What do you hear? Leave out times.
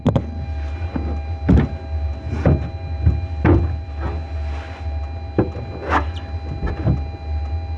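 Scattered knocks and clicks.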